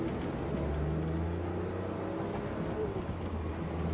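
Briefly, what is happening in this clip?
Noble M400's twin-turbocharged 3.0-litre Ford Duratec V6 heard from inside the cabin while driving.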